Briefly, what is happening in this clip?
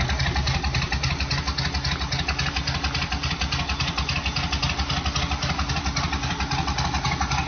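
Turbocharged V8 swap with an aftermarket camshaft running at idle through short open exhaust pipes, a loud steady rapid pulse.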